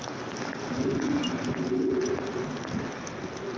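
Footsteps on a conifer forest floor, with dry twigs and needles crackling underfoot in irregular sharp clicks.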